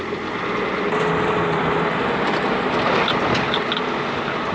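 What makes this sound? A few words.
car engine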